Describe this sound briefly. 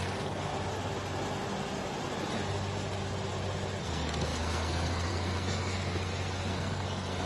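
Crawler bulldozer's diesel engine running as the machine pushes soil and brush, its engine note shifting up and down several times.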